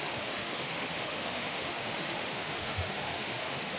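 Swollen river in flood, its churning brown water making a steady, loud rushing noise, mixed with heavy rain. A brief low thump about three seconds in.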